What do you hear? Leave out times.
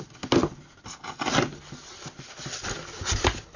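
A cardboard shipping box being handled and torn open, with scattered knocks and tearing.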